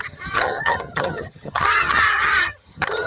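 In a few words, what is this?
children laughing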